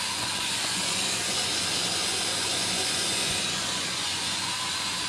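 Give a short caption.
Hoover Dynamic washing machine taking in water during the main wash: a steady hiss of water rushing in through the inlet valve, over a low hum.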